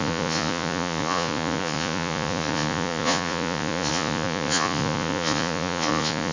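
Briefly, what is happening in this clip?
Morning glory stir-frying in a pan over a gas burner: a steady sizzle under a steady hum, with about a dozen sharp clicks and clinks of a spoon on the pan and seasoning bottles.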